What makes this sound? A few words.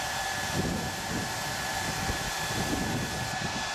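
hair dryer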